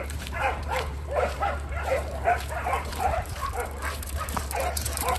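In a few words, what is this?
dog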